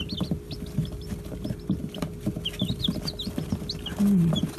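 Young chicks peeping: many short, high cheeps that fall in pitch, several a second, over a faint steady hum. A brief low hum comes near the end.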